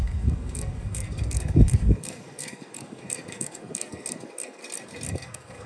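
A wrench working on rusted, painted-on bolts of an old fan's cage: a run of light metallic clicks, about three a second, with a heavy thump about one and a half seconds in. The bolts are seized and will not come loose.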